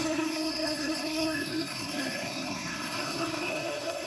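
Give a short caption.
Amtrak passenger train led by a Siemens ALC-42 Charger locomotive rolling through, with a crossing bell ringing in a steady run of strikes.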